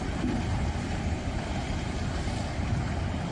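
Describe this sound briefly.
Sea waves washing in over breakwater rocks at night, a steady surf sound with wind rumbling on the microphone.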